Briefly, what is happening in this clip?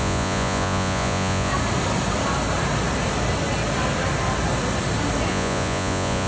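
Steady din of a busy trade-fair hall: indistinct crowd chatter over the even noise of running machinery, with no distinct events.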